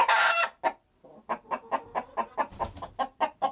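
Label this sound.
rooster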